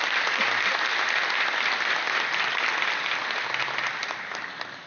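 Audience applauding, fading out over the last second.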